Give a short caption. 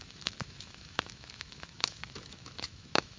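Large log campfire crackling, with many sharp, irregular pops and snaps over a steady hiss.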